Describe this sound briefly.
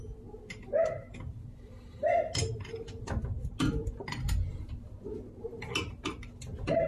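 Irregular clinks and knocks of hand tools and metal parts on the underside of a Mitsubishi Pajero, some with a short metallic ring, over a faint steady hum.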